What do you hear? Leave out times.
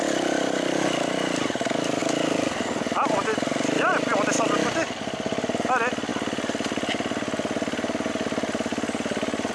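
Enduro dirt bike engine running while riding along a trail, its note rising and falling with the throttle.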